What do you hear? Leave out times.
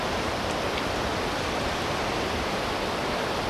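Steady, even rushing noise outdoors.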